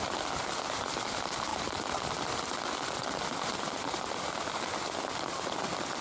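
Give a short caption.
Rain pattering close by, a dense, steady crackle of drops.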